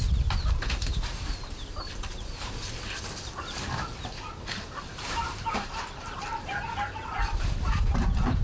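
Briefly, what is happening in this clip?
Chickens clucking and peeping, many short calls, over rustling and clicking as grass is pushed into a wire-mesh feeder.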